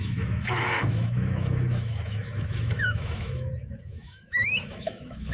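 Javan mynas at the nest box while a parent feeds its chicks: thin, very high chirps and two quick rising squeaks near the end, with a short rustle about half a second in.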